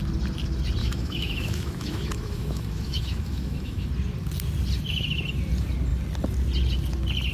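A bird's short chirps, four brief bursts spread a second or two apart, over a steady low rumble.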